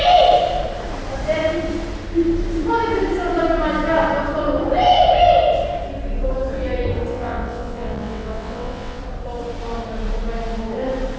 Recording of the interpretation class at Centro de Inclusão Social using a Sony M10.
Porto, Portugal